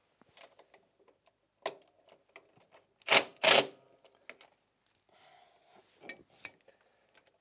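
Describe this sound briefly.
Cordless power tool running in short bursts on the bolts of a snowmobile's front suspension.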